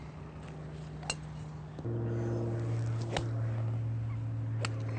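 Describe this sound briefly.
Golf wedge striking a ball on a grass range.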